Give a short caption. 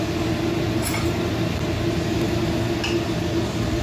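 Tire-mounting work on a motorcycle tire in a shop.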